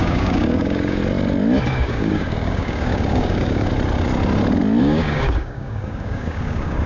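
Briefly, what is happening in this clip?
Enduro dirt bike engine under way on a forest trail, revving up and down as the throttle is opened and closed.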